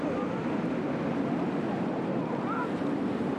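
Steady drone of the M.S. Oldenburg's diesel engines underway, mixed with water rushing past the hull and wind buffeting the microphone.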